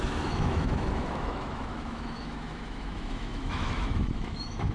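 Alexander Dennis Enviro200 single-deck bus running as it pulls away, with a low engine rumble and a short hiss of air about four seconds in.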